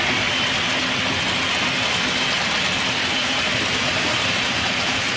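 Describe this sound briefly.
HO-scale model trains running on the layout: a steady running noise with a faint low hum underneath.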